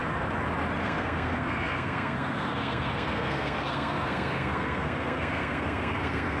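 Steady outdoor background rumble and hiss, with a few faint short calls.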